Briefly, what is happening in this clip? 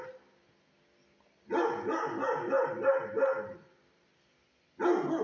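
Shelter dogs barking in the kennels.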